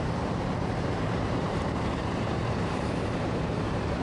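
Steady low rumble and hiss of wind buffeting the camcorder microphone outdoors.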